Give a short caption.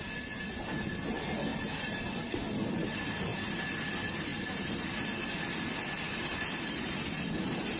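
Indian Railways express train coaches running along the track, heard from an open coach doorway: a steady rumble of wheels on rail with a thin, steady wheel squeal on the curve above it.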